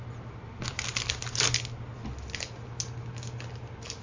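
Paper trading cards and booster-pack packaging being handled: a run of light rustles and crinkles about a second in, then a couple more near the three-second mark.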